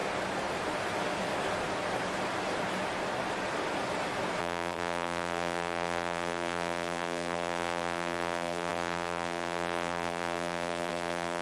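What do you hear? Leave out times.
Heavy rain falling steadily on banana leaves: an even, unbroken hiss with no single drops standing out.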